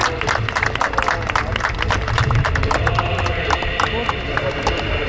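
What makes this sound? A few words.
hand claps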